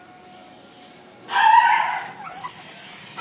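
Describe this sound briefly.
Young puppies yelping and whining.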